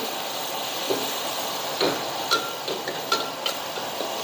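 Yellow noodles and vegetables sizzling steadily in a hot wok as they are stir-fried, with a metal ladle and spatula clinking sharply against the wok a handful of times.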